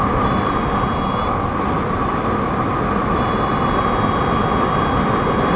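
Steady rush of airflow over the microphone of a paraglider pilot's camera in flight. A faint, thin high tone comes in twice: about a second long near the start, and about two seconds long in the second half.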